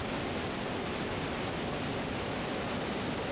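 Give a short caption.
Waterfall: falling water making a steady, unbroken rush.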